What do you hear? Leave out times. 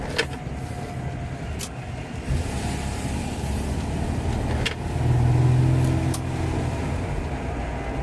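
Ford Granada 3.0 V6 heard from inside the cabin while driving.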